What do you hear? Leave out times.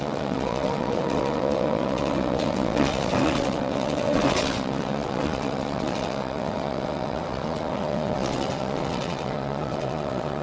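Mercedes-Benz O530G Citaro articulated bus heard from the passenger cabin while under way: a steady engine and drivetrain rumble with whines that slowly rise and fall in pitch as the bus changes speed. Now and then a knock or rattle.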